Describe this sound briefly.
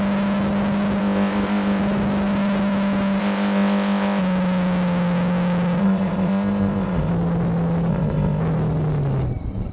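Kawasaki Ninja sport bike's parallel-twin engine running at a steady cruise, with heavy wind noise.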